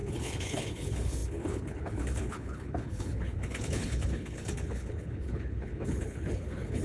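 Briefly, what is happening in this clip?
Freight train of covered hopper cars rolling past close by: a steady rumble of wheels on rail with scattered clicks and knocks.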